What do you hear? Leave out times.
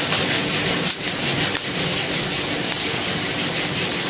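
Coffee beans rattling and swishing inside a lidded mesh hand roaster as it is shaken rapidly back and forth over a gas flame, a steady dense rattle.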